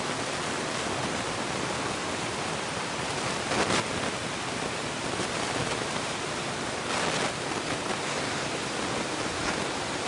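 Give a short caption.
Steady, even outdoor background hiss with no clear pitched source, broken by a few short faint clicks.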